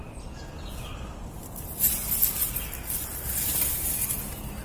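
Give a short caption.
Outdoor ambience with a steady low rumble and scattered bird calls.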